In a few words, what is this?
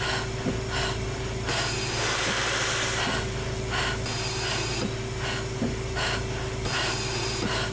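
breathing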